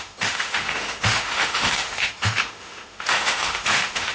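Clear plastic zip-lock parts bags crinkling in irregular bursts as they are picked up and shuffled by hand.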